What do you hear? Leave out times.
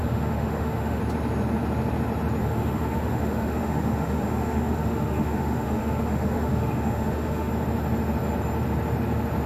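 Old International semi truck's diesel engine running steadily while driving at highway speed, heard from inside the cab as a dense, even drone with road noise.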